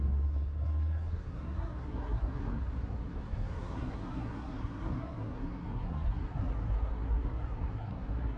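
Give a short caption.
City street ambience: traffic going by on the road alongside, with a steady low rumble.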